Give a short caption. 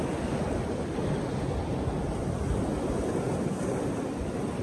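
Ocean surf washing and breaking over a rock ledge, a steady rushing wash, with wind buffeting the microphone.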